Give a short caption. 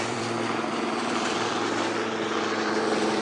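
Helicopter flying in low to land.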